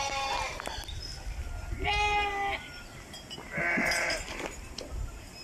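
Three faint bleats from unseen livestock, each under a second long and evenly spaced about two seconds apart.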